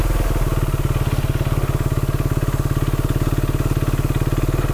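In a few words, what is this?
motorcycle engine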